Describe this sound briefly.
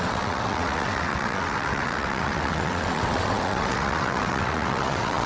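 Steady road traffic noise: cars passing on a busy street, a continuous rush of tyres and engines.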